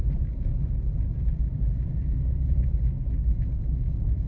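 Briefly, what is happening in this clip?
Car driving, a steady low road and engine rumble throughout.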